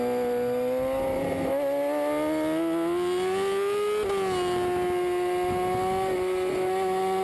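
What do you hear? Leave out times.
A racing superbike's engine heard onboard at track speed.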